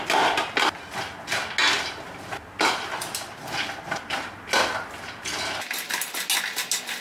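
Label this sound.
spoon on plate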